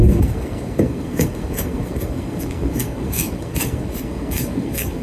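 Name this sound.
spice shaker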